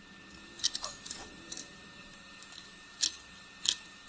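A scatter of faint, sharp plastic clicks and light rustling: electrical connectors being unplugged from the DFM lifter oil-control solenoids and the wiring harness worked loose by hand.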